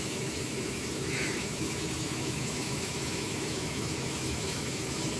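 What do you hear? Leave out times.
A steady, even hiss, with a few faint brief clicks.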